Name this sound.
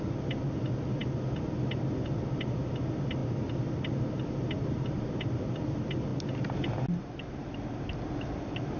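ambience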